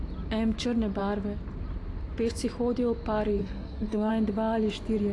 writing reading window, Karl Liebknecht Straße, Berlin, Germany - may 19 2013, 10:41
10:41 / 19. maj 2013
Dva psa, iste pasme, moški in ženska s povodcem. Trije kolesarji, eden ima pripeto prikolico za otroka. Vozeči šotor. Dva dečka, iste svetlo modre majčke in kratke hlače ter bela klobuka. Eden stoji na obodu travnate formacije. Bus TXL s harmoniko. Sonce je premaknilo sence dreves v smeri okna. Gruče sprehajalcev, kolone kolesarjev. M5 in M5 sta se srečala neposredno pod mojim oknom. Bus M48. Gruča ljudi prečkala prehod za pešce. Trije kolesarji v športni opravi, vsi s čeladami. Vrsta kolesarjev na nasprotni strani ceste. Štirikolesnik in oranžna čelada, trije motorji. Siv avto. M4 zavija. Trije ljudje vstopajo v bel avto. Moder avto. Rdeč, oranžen, srebrn, srebrn, črn. Rumen motor.
Kolesarji se nabirajo pred semaforjem.
Srebrn vlak zgoraj z rumenimi črtami.
Senca televizijskega stolpa je bližje oknu. Sonce je delno za njegovo kuglo. Dobrodošla senca v sobi.
M črne barve.
Pešci hodijo v parih, dva in dva ali štirje.